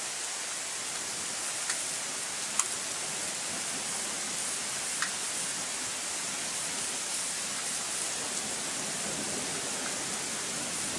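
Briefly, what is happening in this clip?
Heavy thunderstorm rain pouring steadily.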